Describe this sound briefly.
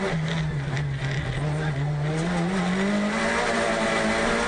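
Peugeot 206 Group A rally car's four-cylinder engine driven hard on a rally stage, heard from inside the cabin. Its pitch climbs and drops again and again with gear changes and lifts.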